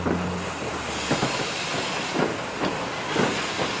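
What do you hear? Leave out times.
Ty3-2 steam locomotive working slowly past with a train of open freight wagons.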